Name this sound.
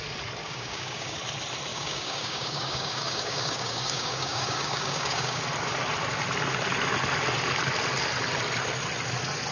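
creek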